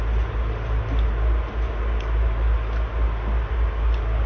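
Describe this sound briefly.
Eating by hand: fingers picking at fried catfish and rice, with soft chewing and small mouth and food clicks, over a steady low rumble.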